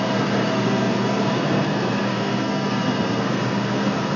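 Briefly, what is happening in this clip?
Steady background hum and hiss of room noise, with a few faint constant tones and no change throughout.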